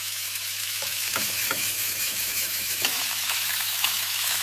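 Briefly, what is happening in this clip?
Pork ribs and sausages sizzling as they brown in hot olive oil in a pan.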